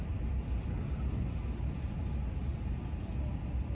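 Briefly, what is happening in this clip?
Steady running noise of a Keihan limited express train at speed, heard from inside the passenger car, mostly low-pitched with no breaks.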